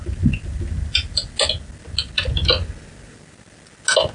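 Computer keyboard keys clicking as a line of code is typed: irregular short runs of keystrokes, with a louder cluster near the end, over a faint low rumble.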